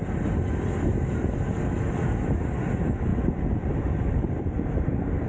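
Steady wind rumble on the microphone with road noise from a moving bicycle ride, heaviest at the low end and unchanging throughout.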